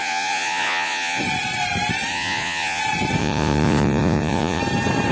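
Small GEPRC FPV quadcopter's motors and propellers whining, the pitch wavering with throttle, with gusty rushing prop wash as it flies close. The sound cuts off abruptly near the end as the drone comes down and its motors stop.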